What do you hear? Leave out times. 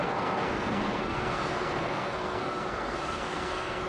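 Jet airliner engines at high power as a Boeing 777 lifts off: continuous engine noise with a faint steady whine.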